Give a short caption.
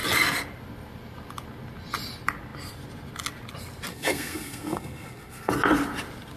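Wooden dowel rubbing and scraping in short, scattered strokes as it is worked by hand through the drilled holes in the pencil box's wooden ends.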